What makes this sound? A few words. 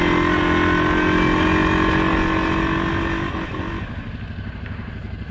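ATV engine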